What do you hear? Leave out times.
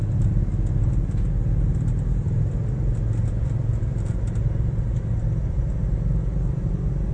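Steady low rumble of a Nissan car's engine and tyres, heard from inside the cabin while it drives.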